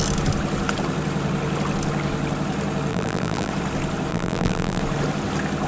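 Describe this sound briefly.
Boat's outboard engine running steadily at trolling speed, with wind and water noise.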